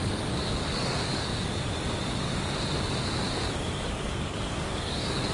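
Wind rushing over the microphone of a KTM Duke 390 motorcycle cruising at about 80 km/h: a steady, loud rush, heaviest in the low end, with no distinct engine note.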